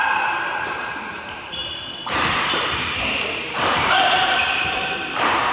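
Two sharp badminton racket hits on a shuttlecock, about three seconds apart, ringing in a large hall, with athletic shoes squeaking on the wooden court floor in between.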